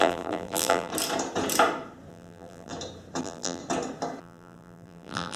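Hand ratchet wrench clicking in quick runs as it is swung back and forth, tightening the bolts that hold an engine stand's mounting plate to the engine block. Three runs of ratcheting with short pauses between them.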